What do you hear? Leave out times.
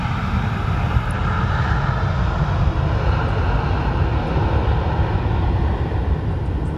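Jet airliner's engines at high power as it moves along the runway.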